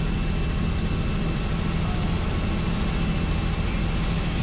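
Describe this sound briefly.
Helicopter turbine and rotor running steadily in flight: a loud, even drone with a rapid, regular beat from the rotor blades.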